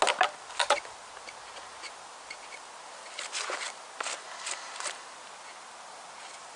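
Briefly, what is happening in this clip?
Sharp wooden knocks and cracks from splitting a green ash log with an axe and a carved wooden wedge.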